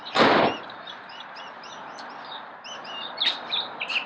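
Birds chirping in the background, with one loud short thud about half a second in and a few light clicks near the end.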